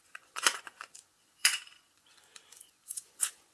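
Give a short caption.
Fingernails picking and peeling protective plastic film off a small 45mm f/1.8 camera lens.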